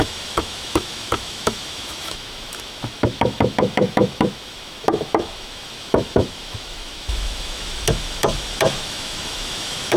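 Claw hammer driving nails into a wooden floor frame. Evenly spaced strikes come about three a second, then a quick flurry of blows about three seconds in, and a few more spaced strikes later on.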